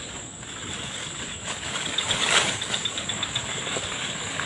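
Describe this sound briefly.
Insects chirring.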